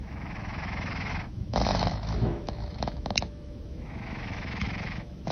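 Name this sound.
cat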